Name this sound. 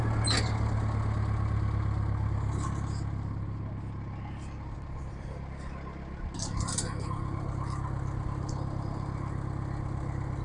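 tractor engine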